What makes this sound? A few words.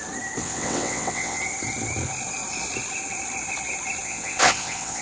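insects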